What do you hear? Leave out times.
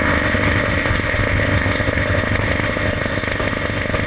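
Dirt bike engine running as the bike rides a rough forest track, the throttle opening up a few times. Occasional sharp knocks and rattles come from the bike over the bumpy ground.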